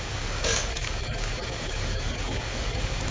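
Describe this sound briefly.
Steady hiss of background noise from the recording microphone, with a few faint short clicks scattered through it.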